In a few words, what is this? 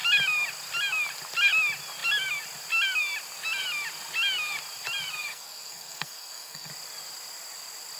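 bird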